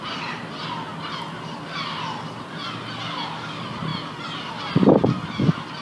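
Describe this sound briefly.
Many gulls calling at once overhead, a steady chorus of short overlapping calls.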